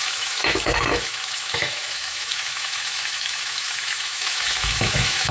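Spiced potato cubes sizzling gently in a pan on a low flame, a faint steady hiss. A wooden spatula knocks and scrapes against the pan about half a second in and again several times near the end.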